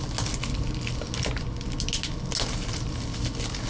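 Foil wrapper of a trading card pack crinkling and tearing as it is pulled open by hand, with several sharp crackles.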